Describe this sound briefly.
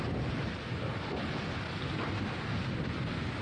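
Wind and sea surf.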